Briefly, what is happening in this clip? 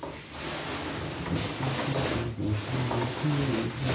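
Screwdriver and hands working on the plastic housing of a CNY E900 portable embroidery machine.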